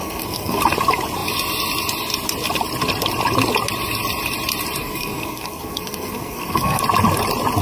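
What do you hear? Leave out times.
Underwater sound of a scuba diver breathing, heard through the water.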